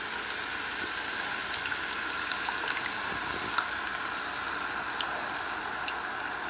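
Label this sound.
frying pan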